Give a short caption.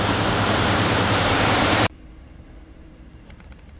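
Scania V8 truck engines running as the trucks drive past, one truck after another, with the sound changing abruptly between them.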